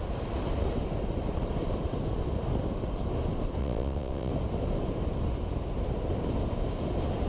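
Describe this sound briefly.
Steady rush of wind over the camera microphone while riding at road speed on a 2006 Suzuki DR650SE, with the bike's single-cylinder engine running underneath.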